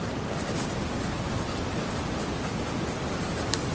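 Parker fountain pen nib scratching faintly across notebook paper as block letters are written, with a light tick near the end.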